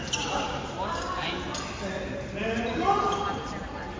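Indistinct voices of players talking in a large echoing sports hall, with a few sharp taps among them.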